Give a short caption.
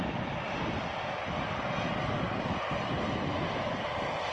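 Airbus A340-300 jet engines running loud on the landing rollout.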